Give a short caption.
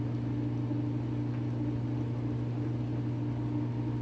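Top-loading direct-drive washing machine spinning its tub at speed: a steady motor hum with fainter whining tones that drift slowly up and down in pitch.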